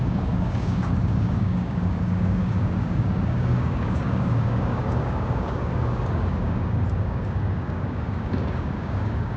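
Footsteps on a concrete sidewalk with a steady rumble of street traffic behind them.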